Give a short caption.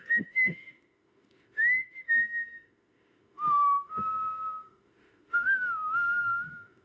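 A person whistling a tune in short phrases separated by brief pauses.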